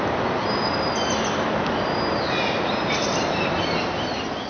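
Steady outdoor background noise with small birds chirping faintly over it in the middle. A brief sharp sound comes near the end.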